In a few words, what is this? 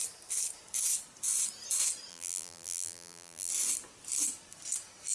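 safety razor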